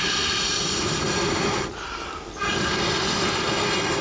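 A man blowing two long breaths through a wooden blowpipe into a wood fire to fan it, each about two seconds, with a short pause for breath between.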